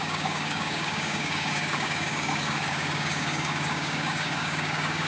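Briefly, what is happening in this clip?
Steady trickle of water running into an above-ground swimming pool, growing slowly louder, with a steady low hum underneath and a few faint bird chirps.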